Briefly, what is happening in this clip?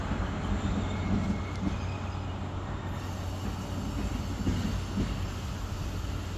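A KTX-Sancheon high-speed train passes close by, pulling into a station, with a continuous rumble of carriages and wheels on the rails over a steady low hum.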